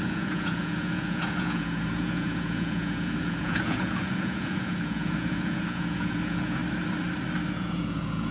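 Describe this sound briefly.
JCB 3DX backhoe loader's diesel engine running steadily as the backhoe digs, with a handful of short knocks from the bucket striking broken concrete.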